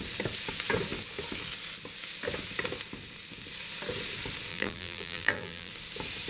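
Chopped onions and green peppers sizzling in a metal pot while a wooden spoon stirs and scrapes them across the bottom, with irregular scrapes and light knocks and one sharper knock a little past halfway.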